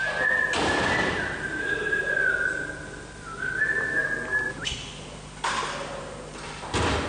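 A person whistling a few wavering high notes for about four and a half seconds. A loud thud comes about half a second in, and two softer knocks follow later.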